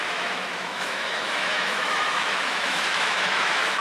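Ice hockey rink noise during play: a steady hiss of skates scraping and carving the ice, growing a little louder near the end.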